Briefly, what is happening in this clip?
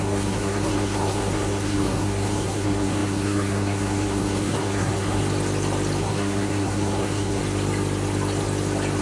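Reef aquarium's water circulation: a steady trickle and splash of moving water, over a low, unchanging electric hum from the tank's pumps.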